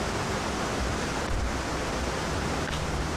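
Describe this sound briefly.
A steady rushing hiss of outdoor background noise.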